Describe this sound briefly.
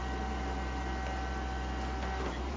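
A sailboat's engine running steadily while motoring across the water.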